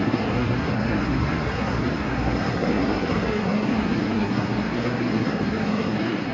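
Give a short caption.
Loud, steady drone of heavy machinery running in an engine room: a constant low engine hum over a dense mechanical roar.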